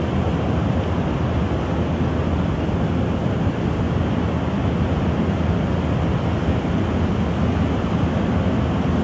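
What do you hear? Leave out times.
Steady rushing noise of a fast-flowing river, running evenly throughout.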